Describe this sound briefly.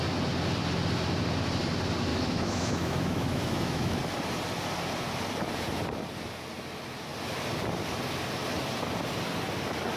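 Wind buffeting the microphone over the rush of the wake and the steady low hum of the cruise boat's engine.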